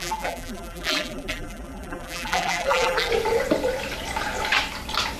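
Hand scooping fresh curd out of a large aluminium pot of whey, with irregular splashes and sloshing, and whey dripping back into the pot: the stage where the curd is separated from the whey for queijo de coalho.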